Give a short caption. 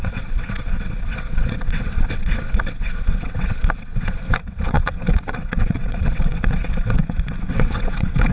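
Handling noise from a GoPro HERO3 in its housing strapped to a walking poodle's back: constant knocking and rubbing of the camera against the harness and curly fur over a steady low rumble.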